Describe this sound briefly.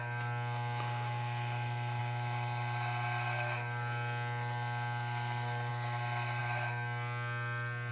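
Electric hair clippers buzzing steadily as they run through short hair.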